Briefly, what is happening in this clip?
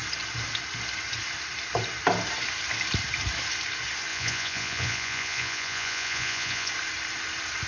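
Sliced onions frying in hot coconut oil in a pan.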